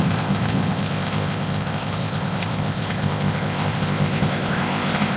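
Cessna 182's piston engine and propeller running at low taxi power, a steady drone heard from inside the cabin.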